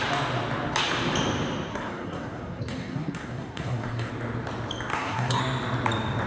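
Table tennis ball clicking repeatedly off the rackets and bouncing on the table during a rally, each hit ringing briefly in a large hall.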